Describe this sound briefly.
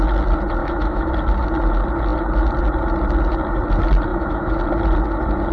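Hiboy S2 Pro electric scooter riding along a road, with a steady rush of wind buffeting the microphone over tyre and road noise and a faint steady hum.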